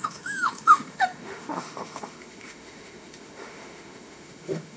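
Very young Standard Poodle puppy, 26 days old, whimpering: about four short, high-pitched squeaks in the first second and a half, then quiet.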